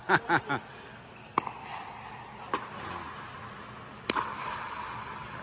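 Pickleball paddles striking the ball three times in a rally: sharp pops about a second to a second and a half apart, the last one echoing, over a steady background hum.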